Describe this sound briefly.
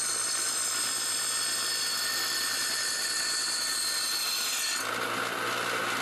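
Bench grinder running with a steel lawnmower blade held against its wheel, grinding the cutting angle onto the edge in slow passes. Under the motor's steady hum.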